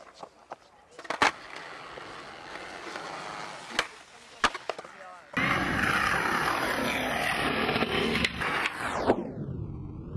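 Skateboard wheels rolling on concrete, with a couple of sharp board clacks. About five and a half seconds in, the sound jumps to a louder, steady rush that carries on, with a swooping sweep near the end.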